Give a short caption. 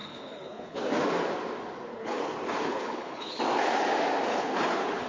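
Dull thuds echoing in a large hall, with voices murmuring in the background.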